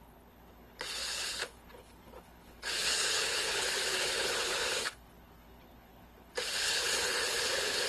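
Cordless drill/driver running in three bursts as it works into the drawer's metal bracket and particleboard: a short run about a second in, then two longer runs of about two seconds each, with a few small clicks between.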